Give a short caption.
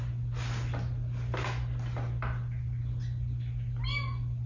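A few short crinkling rustles of a brown paper bag.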